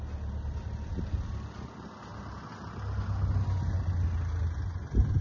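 Engine running with a low rumble, growing louder in the second half, while hydraulic cylinders swing a laser land leveler's transport wheel upward; a thump near the end.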